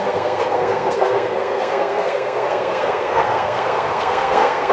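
Subway train running, heard from inside the carriage: a loud, steady rumble and rattle of wheels on track that grows a little louder.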